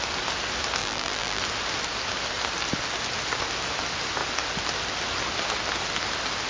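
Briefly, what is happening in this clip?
Steady rain falling on the leaves and grass of a forest, with scattered sharper drops.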